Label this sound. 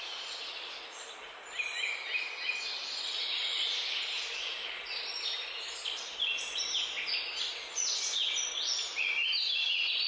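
birds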